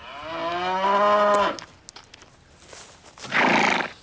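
A cow mooing once: one long, steady call about a second and a half long, rising at first and then held. A short breathy rush comes near the end.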